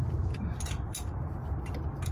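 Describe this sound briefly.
Ratchet wrench clicking in short, irregular runs as a new coolant temperature sending unit is tightened dry, without thread sealant, into a Ford 351 Windsor V8.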